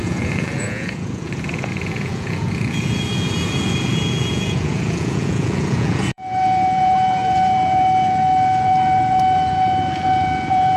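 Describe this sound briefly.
Many idling motorcycles at a closed railway level crossing, with scattered horn toots and voices.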